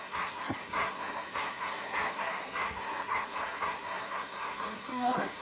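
A large dog panting softly, about three breaths a second. Near the end there is a brief vocal sound that slides up and back down in pitch.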